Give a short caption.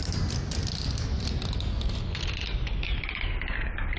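Cicada calling.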